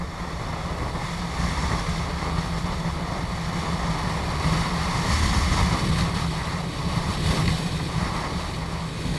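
Vehicle engine running at a steady hum on the move, under wind rushing over the microphone.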